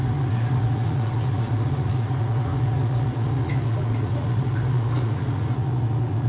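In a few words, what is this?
hum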